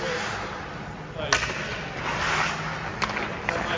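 Hockey skate blades scraping and cutting on the rink ice, with a sharp knock about one and a half seconds in and a lighter click near the end.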